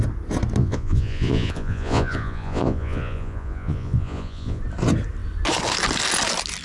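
Small hard parts clinking and knocking as they are handled, with scattered sharp clicks. About five and a half seconds in comes a couple of seconds of loud crackly rustling, broken by a few sharp clicks.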